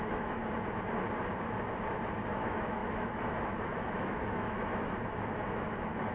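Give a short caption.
Sapporo Municipal Subway 9000-series rubber-tyred train running through a tunnel, heard from inside the car. A steady, loud rumble carries a thin whine from its Hitachi IGBT VVVF inverter and traction motors.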